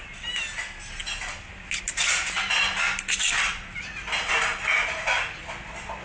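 A young kitten mewing briefly a few times, among louder scuffing and rustling noises.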